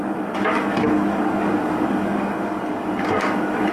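A few light knocks and clunks against a wooden sink cabinet as hose and pump fittings are handled inside it, one cluster about a second in and another near the end, over a faint steady hum.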